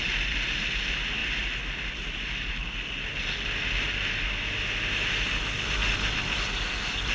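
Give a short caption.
Wind rushing over the microphone with a steady low drone from a Vespa GTS 250 scooter's single-cylinder four-stroke engine, ridden at speed.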